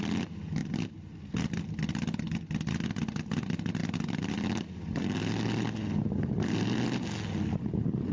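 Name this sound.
car engine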